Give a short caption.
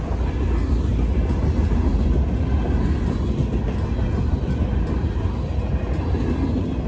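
Freight cars of a Union Pacific manifest train rolling past at close range: steel wheels rumbling and clacking over the rail joints, getting louder and softer as the cars go by. The crossing bells ring under the train noise while the gates are down.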